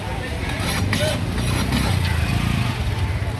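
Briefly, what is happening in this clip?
Voices talking in the background over a steady low rumble.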